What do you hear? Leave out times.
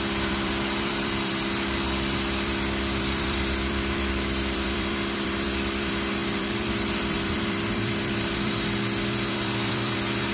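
Pressure washer running steadily, its motor and pump humming under the hiss of the high-pressure water jet spraying onto concrete.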